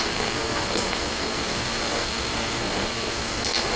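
A few faint, sharp clicks, about a second in and again near the end, over a steady low hum and hiss from the recording setup. The clicks come while a line is being drawn on the screen.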